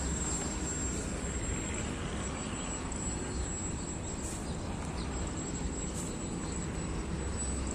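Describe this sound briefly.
Steady high-pitched insect drone over a low wind rumble on the microphone.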